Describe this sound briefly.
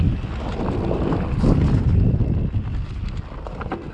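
Mountain bike riding a leaf-covered dirt singletrack: tyres rolling over dry leaves and dirt and the bike rattling over bumps, with wind on the microphone.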